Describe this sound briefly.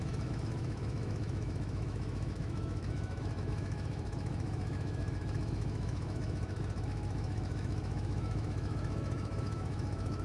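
Small electric gear motor spinning the propeller of a cardboard model biplane, running steadily with an even whir.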